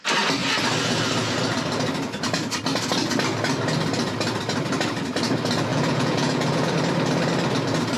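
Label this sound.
motorcycle engine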